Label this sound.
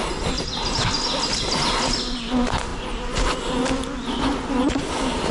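insect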